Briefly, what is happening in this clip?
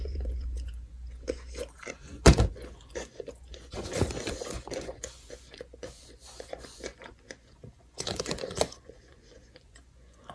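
Close-up biting and chewing of a Burger King Whopper: many small wet clicks and crunches from the mouth.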